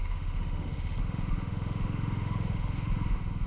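Motorcycle engine running steadily at low speed as the bike rides along a dirt track, an even putter of firing pulses.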